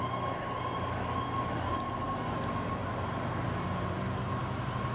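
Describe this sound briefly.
Two steady pager-style alert tones, one after the other.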